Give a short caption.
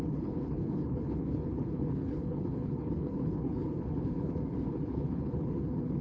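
Steady cabin noise of a JetBlue Airbus A320-200 in flight, heard inside the cabin: an even, low rush of engine and airflow noise from its IAE V2500 turbofans, with a faint steady tone above it.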